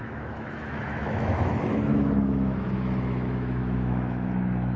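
An engine running, growing louder over the first two seconds and then holding a steady hum.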